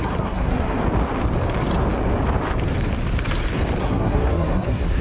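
Wind rushing over the action camera's microphone as a mountain bike rolls downhill on a dirt trail, with steady rumble from the tyres on hardpack and scattered small clicks and rattles from the bike.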